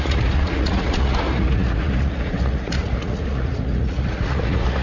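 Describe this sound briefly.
Riding noise from a Trek Slash 7 full-suspension mountain bike rolling down a dirt trail: a steady low rumble of wind and tyre noise on the camera microphone, with frequent clicks and rattles as the bike goes over bumps.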